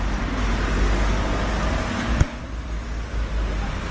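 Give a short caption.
Street traffic.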